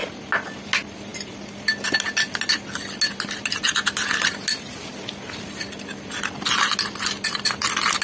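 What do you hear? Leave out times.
Metal spoon clinking and scraping against a small glass bowl while stirring a powder mix.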